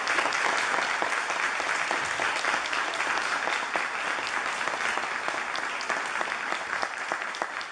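A room full of people applauding, a dense, steady patter of many hands clapping that begins to die away at the very end.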